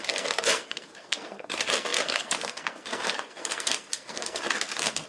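Plastic packet crinkling and rustling as it is handled, a dense irregular crackle.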